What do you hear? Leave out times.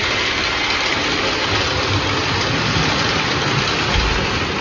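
N gauge model freight train running around the track: the small locomotive's motor whirring and the wheels rattling on the rails, with a few light clicks now and then.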